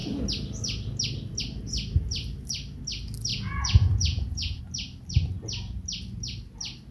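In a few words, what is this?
chirping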